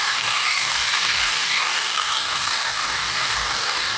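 Steady, even sizzling hiss of food frying in a pan.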